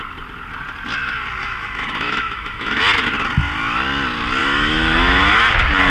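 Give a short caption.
A vehicle engine revving.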